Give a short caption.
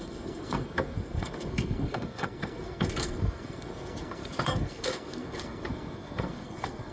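Irregular metallic knocks and clicks of a Honda Odyssey's A/C compressor being worked by hand past the crankshaft pulley and brackets, over a steady low rumble.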